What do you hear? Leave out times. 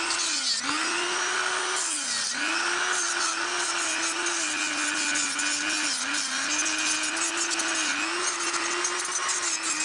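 Handheld rotary tool running at high speed, cutting away plastic.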